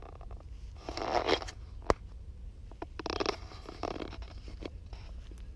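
Bare tree branches and twigs scraping and brushing past as someone pushes through them: two rustling swishes about two seconds apart, with one sharp snap between them, over a steady low rumble.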